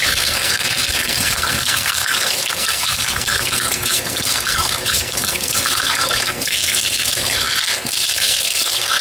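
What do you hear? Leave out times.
Whirlpool Cabrio top-load washer filling for a deep-water cycle: a steady stream of water pouring from the fill spout into the tub of clothes and water.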